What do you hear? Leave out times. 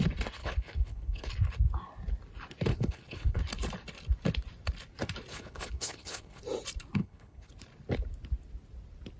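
Irregular crunching and crackling close to the microphone, many short sharp sounds all through, over a low rumble.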